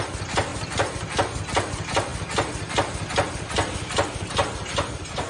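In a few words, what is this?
mesh welding machine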